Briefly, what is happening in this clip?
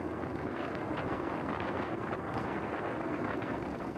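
Motorcycle riding along a road: steady engine hum mixed with wind buffeting the microphone.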